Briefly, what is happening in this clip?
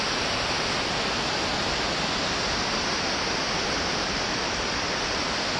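Steady rush of a mountain torrent, water falling and running over rocks.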